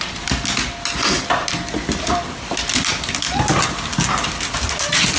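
Footsteps and claw clicks on a hard floor as a person and a cat walk, with a short cat meow about three and a half seconds in.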